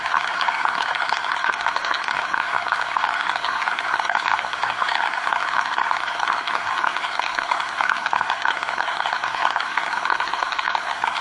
hydrophone recording in Mooste lake Estonia